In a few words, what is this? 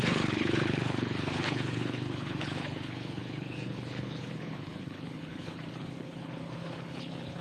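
vehicle engine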